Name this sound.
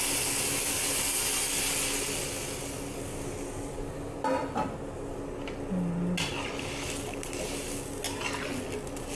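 wok cooking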